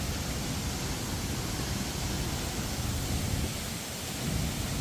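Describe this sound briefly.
Loud, steady rushing roar of a large waterfall heard from close up, heavy in the low end.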